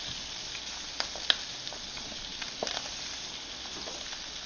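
Atlantic bonito fillets sizzling in hot butter in a cast-iron skillet: a steady high hiss with occasional sharp pops of spattering butter.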